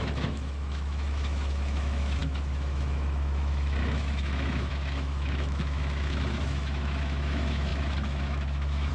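John Deere tractor's diesel engine running steadily under load, driving a side-mounted brush cutter that is chewing through roadside brush and small trees, with a scattering of crackles and snaps over the engine's drone.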